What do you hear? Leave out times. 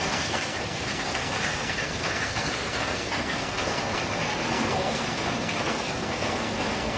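Heavy rain pouring down steadily onto a wet street: a dense, even hiss.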